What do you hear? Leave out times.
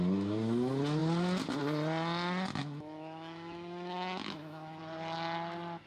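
Ford Fiesta N5 rally car accelerating hard.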